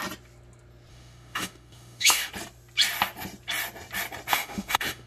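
Cooking oil glugging out of a plastic bottle and splashing into a nonstick pan, in a run of irregular gurgling splashes, a few at first, then thick and loudest from about two to four and a half seconds in.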